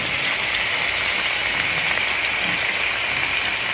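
Seasoned chicken breasts sizzling steadily in hot oil in a nonstick frying pan.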